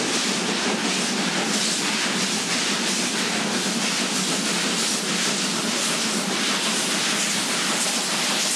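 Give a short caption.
Italian-built Mallet steam locomotive climbing a mountain grade past the listener, its exhaust beating in an even rhythm.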